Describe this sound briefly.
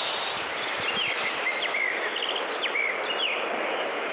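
Outdoor ambience of small birds chirping in the trees over a steady background hum of environmental noise.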